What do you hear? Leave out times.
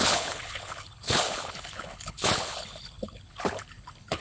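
Shallow pond water splashing and sloshing in a run of separate splashes.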